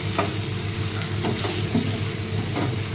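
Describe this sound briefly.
Onion-tomato pepper masala sizzling in a frying pan as whole boiled eggs are stirred through it with a wooden spatula, with a few light taps and scrapes of the spatula.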